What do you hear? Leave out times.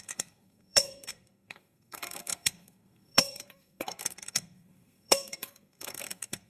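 Click-type torque wrench tightening lug nuts to 140 foot-pounds in a cross pattern.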